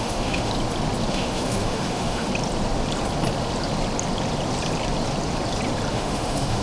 Cave Hill Mountain
I recorded this near a little water stream.